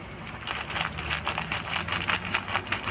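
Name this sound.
fish feeding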